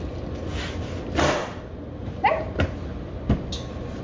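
Plastic snap-on toilet seat being pressed down onto the rim of a plastic bucket: one loud plastic thump about one and a half seconds in, then a few lighter knocks and clicks.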